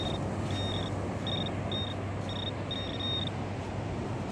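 Handheld metal-detecting pinpointer beeping in short, high-pitched bursts of uneven length as it is pushed through a pile of wet sand, signalling a metal target close by. The beeping stops about three and a half seconds in, over a steady background hiss.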